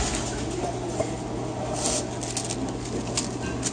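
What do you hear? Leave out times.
Clicks and knocks of plastic bread-bin lids and a short rustle of deli paper as bread slices are taken out, over a steady low hum.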